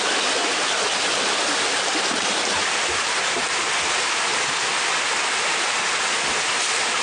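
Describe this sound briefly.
Steady rushing of a forest stream, with a few brief knocks and rustles now and then from someone moving about and handling gear.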